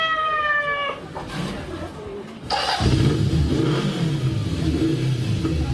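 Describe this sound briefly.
Club sound system playing loud: a long, drawn-out, slightly falling call.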